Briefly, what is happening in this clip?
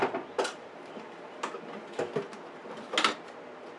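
Metal hand tools clanking as wrenches are picked through on a workbench.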